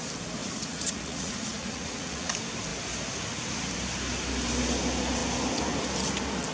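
Steady low rumble over background hiss, swelling about halfway through and easing near the end, with one small click in between; no monkey cry is heard.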